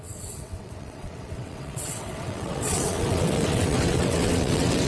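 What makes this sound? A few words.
train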